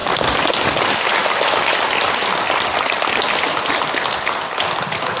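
Audience applauding: a steady crowd of clapping hands that eases off slightly near the end.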